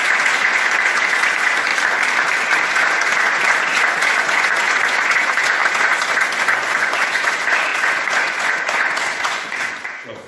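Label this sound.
applause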